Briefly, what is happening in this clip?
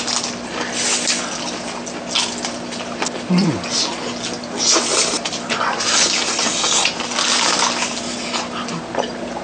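Eating sounds close to the microphone: crunchy bites into fried chicken and chewing, in irregular short bursts.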